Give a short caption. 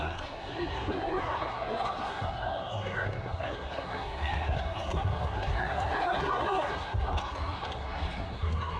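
Players' calls and shouts carrying across a large sports hall, with repeated thuds of cloth dodgeballs and feet on the wooden court.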